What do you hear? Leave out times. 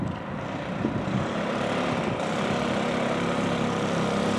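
Predator 212 single-cylinder four-stroke engine on a homemade mini bike running under throttle as the bike rides.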